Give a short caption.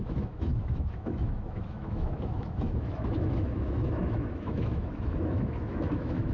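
Footsteps splashing and sloshing irregularly through ankle-deep water beside a plastic kayak, over a steady rumble of wind on the microphone.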